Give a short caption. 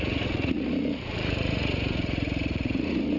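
Beta 450 RR enduro motorcycle's single-cylinder four-stroke engine running hard under load, its note rising and falling with the throttle. There are a few brief dips in the engine note as the throttle is shut off.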